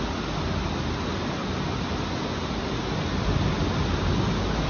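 Heavy rainstorm: a steady rushing of rain and wind.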